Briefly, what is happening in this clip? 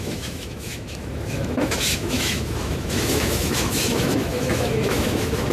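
Cardboard cartons being handled and set down on a delivery truck's cargo floor: a few dull thuds.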